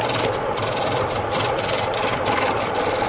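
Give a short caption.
Wood lathe running with a hand-held turning tool cutting into the spinning wooden workpiece, a steady scraping noise over the motor's hum.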